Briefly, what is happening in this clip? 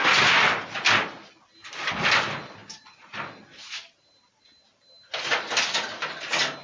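Rusty corrugated iron roofing sheets being lifted and laid over a fish-drying rack: metal sheets scraping and clattering in irregular spells, with sharp knocks among them.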